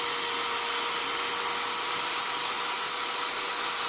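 Nagasaki 1000-watt angle grinder running unloaded with no disc fitted: a steady, unchanging motor whir with a faint steady tone through it.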